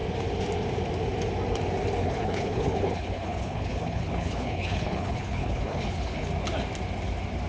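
Steady low rumble of vehicle engines and city traffic, with a humming tone that stops about three seconds in.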